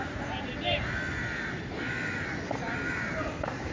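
Crows cawing, a few harsh calls in a row, mixed with voices on the field. There are two short sharp clicks near the end.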